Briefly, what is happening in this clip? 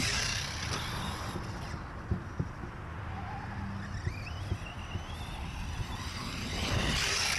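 Reely Raptor 6S RC truck driving on a dirt track on a 4S battery.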